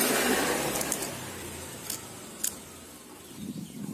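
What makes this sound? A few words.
vehicle, pliers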